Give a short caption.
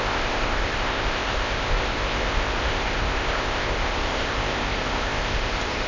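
Steady wind rushing over the microphone, with a constant low rumble, mixed with the wash of surf breaking on the beach.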